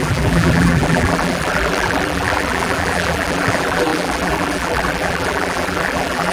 Soundscapes > Nature
Indoor rainy night. 07/16/25 Recorded with Sound Devices 633 and Audiotechnica AT875R (AB Stereo Bar).
indoor, rain, weather